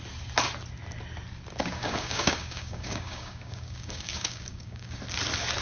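Clear plastic packaging of a diamond painting kit being handled: irregular crinkling and rustling, with a sharp snap about half a second in and a longer, denser rustle near the end.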